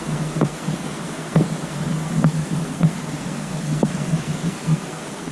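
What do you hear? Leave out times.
Footsteps of a person walking in snowshoes on a snowy trail.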